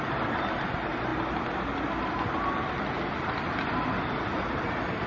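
Steady background noise with no distinct events.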